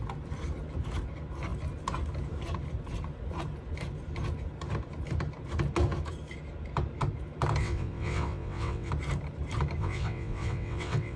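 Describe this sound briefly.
Small irregular clicks and scrapes of a screwdriver working the screws out of a desktop PC's CPU heatsink.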